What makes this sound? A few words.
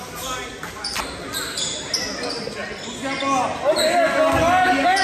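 basketball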